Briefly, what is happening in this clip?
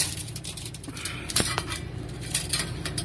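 Metallic clicks and clinks of a steel tape measure being handled and pulled out.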